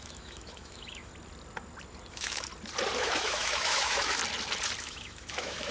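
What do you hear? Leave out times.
Water splashing and sloshing as a plastic basket of fish and mud is dipped and shaken in shallow pond water.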